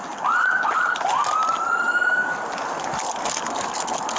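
A police car siren starting up: two rising wails, the second held steady for about a second, over the clatter of footsteps on pavement.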